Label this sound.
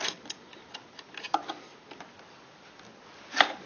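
knife tapping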